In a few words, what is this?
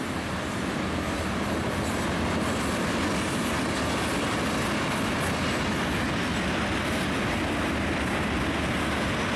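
freight train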